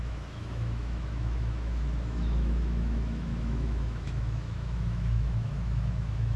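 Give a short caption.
A steady low rumble with a deep hum.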